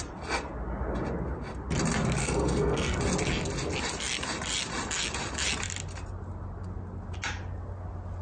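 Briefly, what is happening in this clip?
Hand tools working a cartridge bottom bracket into a steel bicycle frame's shell.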